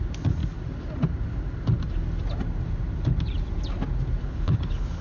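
A car's windshield wipers sweeping snow, knocking at the end of each stroke in a regular beat, with a steady low rumble of road and engine noise inside the cabin.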